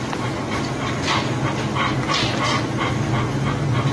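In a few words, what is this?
dog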